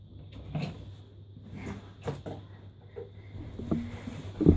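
Slime being worked by hand and spoon: a spoon stirring thick foamy mixture in a glass bowl and hands pressing wet slime on a tabletop, heard as scattered soft taps, clicks and squelches. Near the end a much louder burst of handling noise sets in.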